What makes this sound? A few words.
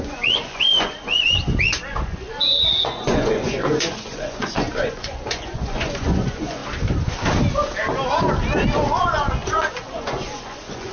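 crowd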